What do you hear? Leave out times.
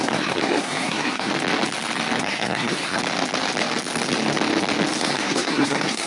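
Heavy metal band playing live at full volume, so distorted by the overloaded microphone that it becomes a dense, crackling wall of noise with a steady beat running through it.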